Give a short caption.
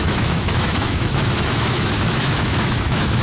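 Firecrackers bursting at ground level in a rapid, unbroken barrage, the loud reports running into one another with no pause.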